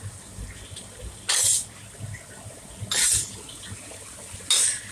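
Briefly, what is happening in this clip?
A spatula scraping and stirring in a steel wok of frying eggplant and minced pork.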